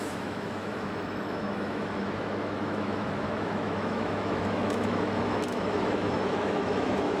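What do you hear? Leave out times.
Freight train of loaded tank wagons, hauled by a DB Schenker class 1600 electric locomotive, rolling past close by at low speed.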